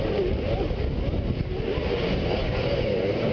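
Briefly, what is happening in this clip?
Gas dirt bike engines revving and running close by on a muddy trail, rising and falling in pitch, over a heavy low rumble of wind and ride noise on a helmet camera.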